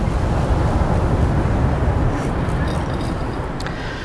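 Seaside ambience: a steady low rumble of ocean surf.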